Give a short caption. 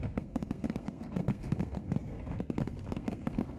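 Aerial firework shells bursting in a dense, continuous barrage of overlapping bangs and crackle.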